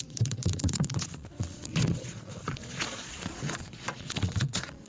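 Crackling, scraping and clicking as an iPhone box and its plastic wrapping are handled and opened up close to the microphone. The crackles are densest in the first two seconds, with a louder scrape about two seconds in and a short hiss a little after three seconds.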